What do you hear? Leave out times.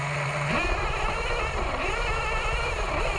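HPI Savage XL RC monster truck's small glow-fuel nitro engine running and revving up and down as it drives, heard from a camera mounted on the truck, with rumble from the rough ground.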